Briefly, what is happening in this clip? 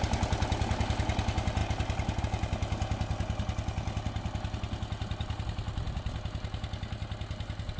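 Two-wheel power tiller's single-cylinder diesel engine running steadily under load with an even, rapid firing beat as it tills soil.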